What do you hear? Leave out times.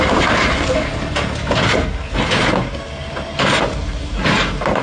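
Concrete pipes sliding and rolling off the back of a flatbed trailer, knocking against each other and hitting the ground in an irregular string of knocks and clatters.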